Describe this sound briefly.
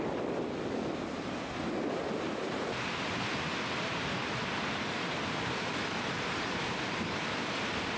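Ocean surf breaking and wind buffeting the microphone.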